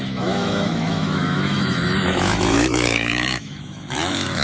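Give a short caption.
Motocross dirt bike engine revving hard, its pitch rising and falling as the bike runs through the gears.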